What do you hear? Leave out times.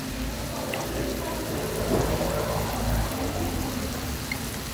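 Pen shell clams, shrimp, meat and vegetables sizzling steadily on a hot tabletop griddle.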